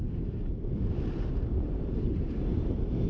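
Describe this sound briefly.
Wind rushing over a GoPro's microphone while skiing downhill, a loud steady low rumble with no breaks.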